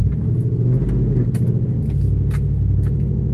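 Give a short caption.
A vehicle's engine heard from inside the cab, revving up and easing off in several surges as it drives a rough dirt trail.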